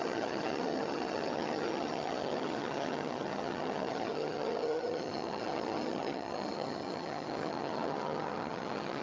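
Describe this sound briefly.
Beyer-Peacock 2-4-0T steam tank locomotive hauling a train of carriages: a fast, even beat of exhaust chuffs that grows louder as it approaches and passes close by, with the carriages clattering over the rail joints.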